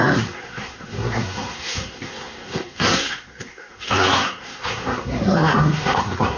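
An American Staffordshire Terrier and a wolf play-fighting and growling in several short bouts. The growling is loudest at the start and again about five and a half seconds in.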